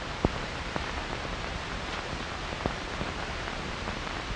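Steady hiss of an old film soundtrack, with a few scattered clicks.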